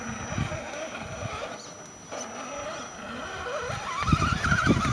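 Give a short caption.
Axial SCX10 radio-control rock crawler climbing sandstone.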